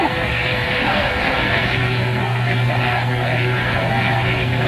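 CB radio receiver on 27 MHz sideband: a steady hiss of band noise with faint, garbled distant voices, two steady whistle tones running through it, and a low hum that comes up about one and a half seconds in.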